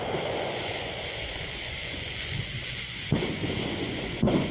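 Three firecracker bangs: one at the start, then two about a second apart near the end, the last the loudest. Each trails off in an echo over a steady hiss.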